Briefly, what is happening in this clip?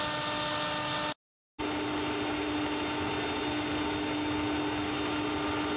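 Wood gasifier rig running: a steady mechanical whine over a rushing noise.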